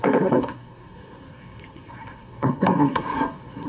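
Starbucks tumblers being handled and shifted on a wooden shelf: two short rubbing, scraping bursts, one just after the start and one about two and a half seconds later.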